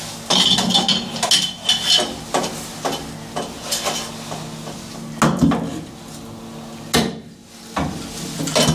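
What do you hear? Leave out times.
A few sharp knocks with scraping and handling noise as a putty-coated foam stiffener is pressed and bumped into place against a fiberglass bulkhead.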